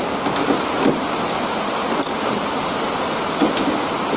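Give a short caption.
Hand wrench working the hood-hinge nuts.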